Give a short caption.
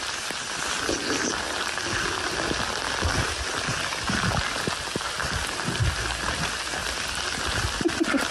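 Light rain falling steadily on a wet road and its surroundings.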